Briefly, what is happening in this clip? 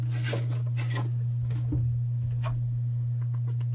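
Cellophane shrink-wrap being torn and peeled off a sealed trading-card box, with scattered crinkles and a few taps as the cardboard box is handled. A steady low hum runs underneath throughout.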